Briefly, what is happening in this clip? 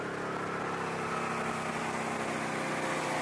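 High-horsepower V8 race cars, a twin-turbo Ford Mustang and a supercharged Chevrolet Corvette ZR1, accelerating side by side at full throttle in a roll race, heard from inside the Mustang.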